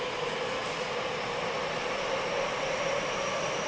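Tokyo Metro 10000 series subway train running, heard inside the car: its Mitsubishi IGBT VVVF inverter and traction motors give a steady whine that rises slowly in pitch over the wheel and rail noise.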